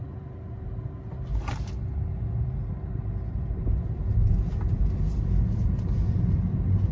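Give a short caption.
Low car-cabin rumble, quiet while the car waits at a light.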